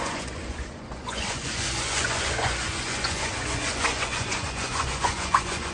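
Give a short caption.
Wet gravel and sand rattling and grinding in a plastic classifier shaken under water in a tub, with light water sloshing.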